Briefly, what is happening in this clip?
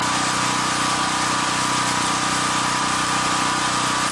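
A motor running steadily at one constant pitch, a low hum with a higher tone above it.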